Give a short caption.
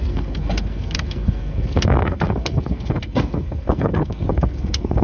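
A vehicle driving over a rough, rutted dirt road: a steady low rumble from the tyres and body, with frequent sharp knocks and rattles as it jolts over the ruts.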